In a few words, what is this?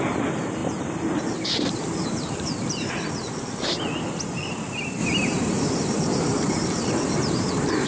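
insects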